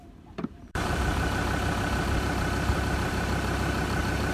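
Mazda ute's engine idling steadily with a constant high whine on top, running again after its flat battery was recharged. It cuts in suddenly about a second in, after a quiet moment with a faint click.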